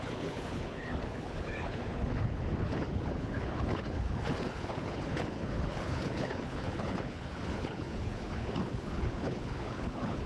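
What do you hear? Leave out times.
Wind buffeting the microphone over the rush of waves and boat wakes, with no clear engine sound.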